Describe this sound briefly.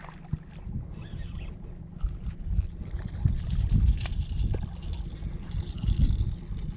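Wind buffeting the microphone over open water, a low rumbling haze, with scattered small knocks and rustles from fishing gear being handled.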